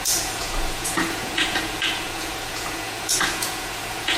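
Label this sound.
clicks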